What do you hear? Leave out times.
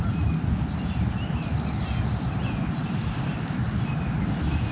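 Small birds chirping and twittering in quick, irregular runs over a steady low rumble.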